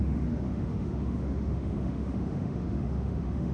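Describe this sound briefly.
Steady low rumble of an Airbus A340-300 economy cabin in cruise flight.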